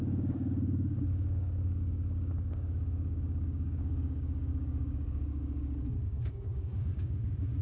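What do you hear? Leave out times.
2011 Victory Vegas Zach Ness V-twin running through a new Bassani Pro Street turnout exhaust on the road. It cruises steadily.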